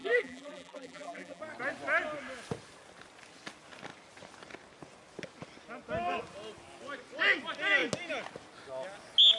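Players' voices shouting in short calls across an open football pitch, with a few dull knocks of play in between. A short, shrill whistle blast is the loudest sound, near the end.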